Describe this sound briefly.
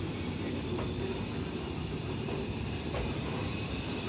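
Loaded clinker freight wagons rolling slowly past during shunting, their wheels clacking over the rail joints.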